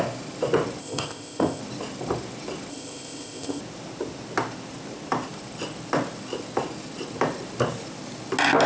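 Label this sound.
screwdriver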